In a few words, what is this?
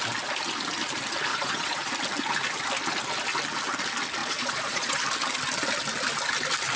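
pouring water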